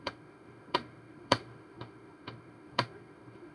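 A series of six faint, sharp clicks, about two a second, in a quiet room.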